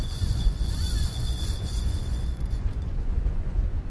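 Wind buffeting the microphone with a steady low rumble, the loudest sound throughout. Over it, a spinning reel's drag gives a thin steady whine as a hooked fish takes line against the loosened drag, stopping about three seconds in.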